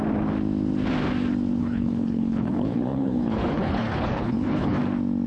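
A 125cc pit bike engine with a Nibbi carburettor running at riding speed, with wind rushing over the microphone. About two and a half seconds in, the engine note drops and then climbs back up.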